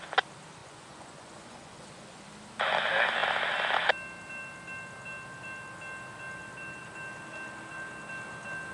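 A scanner radio transmission ends with two clicks. About two and a half seconds in comes a second of loud hiss that cuts off suddenly. From then on the grade crossing's warning bell rings steadily as the gates start to come down.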